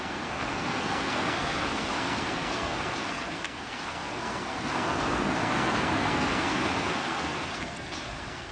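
Ocean surf breaking and washing up a sandy beach: a steady rush that swells, dips, swells again and fades near the end. A brief click about three and a half seconds in.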